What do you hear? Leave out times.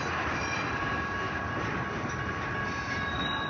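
A slow freight train of tank cars, a gondola and autorack cars rolling past, with the steady rumble and clatter of wheels on rail.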